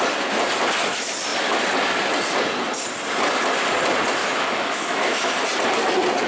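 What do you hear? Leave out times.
Diesel-hauled passenger train passing at close range: the locomotive and a long string of coaches running by, with steady wheel-and-rail noise and repeated clatter of wheels over the rail joints.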